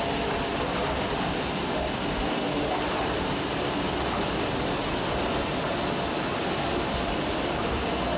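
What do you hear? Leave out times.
Canister vacuum cleaner running steadily with a thin high whine, its floor brush being pushed back and forth over a rug.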